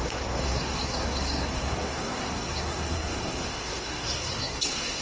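Outdoor garden ambience with small birds chirping in short, high, falling calls, a run of them early and a few more later, over a steady low hum. A single sharp tap stands out a little before the end.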